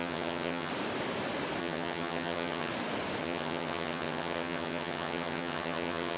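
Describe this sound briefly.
Whitewater rushing steadily over a rock ledge rapid, an even, unbroken roar of water.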